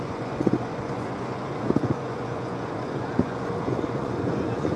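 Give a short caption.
City street ambience.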